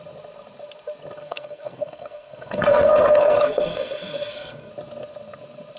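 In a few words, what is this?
scuba regulator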